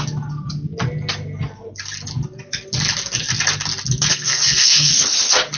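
Hockey trading cards and pack wrappers being handled: quick rustles and clicks, then a longer, louder rustle from about two and a half seconds in until near the end, over a faint steady low hum.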